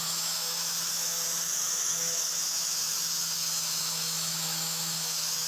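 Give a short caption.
Angle grinder with a wire cup brush running steadily against a rusty steel cleaver blade, scouring off the rust with a constant hum and a strong hiss.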